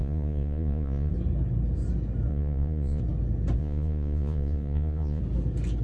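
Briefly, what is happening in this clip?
Steady low rumble of a moving train, heard from inside the carriage.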